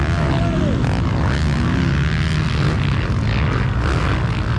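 Motocross bike engines running hard, their pitch rising and falling as they rev through the gears.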